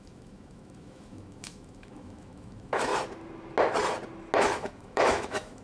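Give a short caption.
Kitchen sounds in turn.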